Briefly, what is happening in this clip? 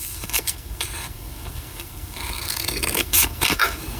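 Long shears snipping through black cardstock.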